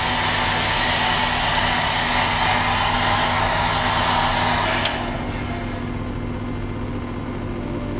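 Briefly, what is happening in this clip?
Handheld hair dryer running: a steady motor hum.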